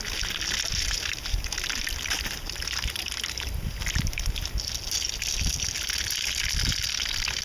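Female mallard dabbling in a shallow stream, its bill working the water in a run of small irregular clicks and splashes over trickling water. Several low thumps come in the second half.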